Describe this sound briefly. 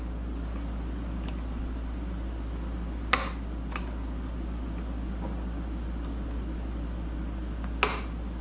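Hand tools clicking and tapping against a sterndrive gimbal housing while a part is worked loose.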